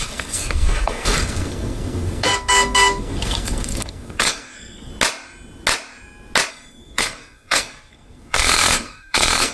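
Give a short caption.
Umbrella Armory OCAW CQB-R airsoft electric rifle (AEG) being test-fired.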